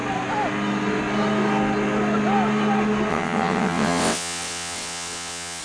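A steady droning hum with voices cuts off abruptly about four seconds in. It is replaced by a hiss of TV-style static noise that begins to fade away.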